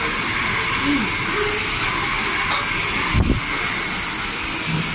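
Handheld hair dryer running at a steady rush of air while hair is blow-dried straight over a round brush. A single brief thump a little past halfway.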